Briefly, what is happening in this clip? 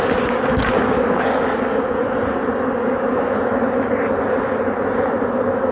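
Steady buzzing hum of a large mass of honey bees shaken out of their hive onto a sheet for an artificial swarm. A few sharp knocks of wooden hive boxes and frames being handled cut in now and then.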